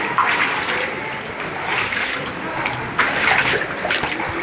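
Floodwater splashing and trickling, in irregular small splashes with a few sharp drips.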